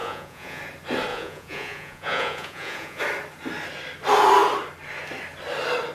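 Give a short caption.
A man breathing hard through a lunge-and-knee-raise exercise.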